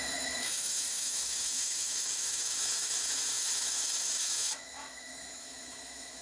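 Handheld fiber laser welder with dual wire feed welding stainless steel plate: a loud, even hiss starts abruptly about half a second in, holds for about four seconds, then cuts off sharply when the trigger is released.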